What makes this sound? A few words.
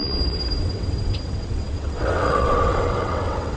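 breath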